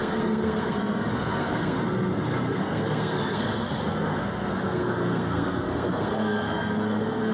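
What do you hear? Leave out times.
Haul truck's diesel engine running as the truck drives over rough dirt, heard from inside the cab, its pitch rising and falling with the throttle.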